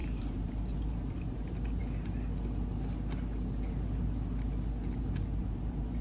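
A steady low rumbling hum that does not change, with faint soft clicks of chewing scattered over it.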